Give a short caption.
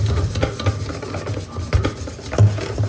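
Wire whisk beating pancake batter in a stainless steel bowl: quick, uneven strokes with the whisk scraping and clinking against the metal.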